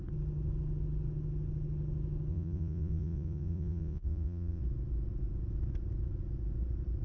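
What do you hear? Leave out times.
Steady low rumble and engine drone heard from inside a moving vehicle.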